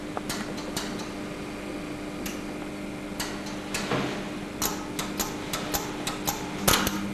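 Relays in a small automatic telephone exchange clicking as they switch: sharp single clicks at irregular spacing, sparse at first and growing busier about halfway through. A steady low hum lies under them, joined by a second, lower hum about six and a half seconds in.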